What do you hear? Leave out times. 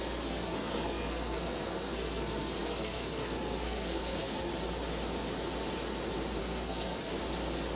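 Flood coolant gushing over a steel workpiece on a CNC lathe while a carbide-shank boring bar cuts inside the bore: a steady wash of spraying liquid over a low machine hum, with a faint steady tone.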